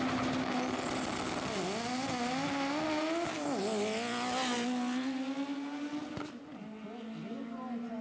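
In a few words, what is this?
race car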